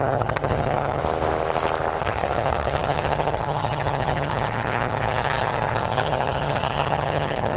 Sound effects > Vehicles
Robinson R44 helicopter take off
Robinson R44 ( I think ) take off at Bonamazi wildlife reserve in KZN South Africa, a rhino de-horning mission.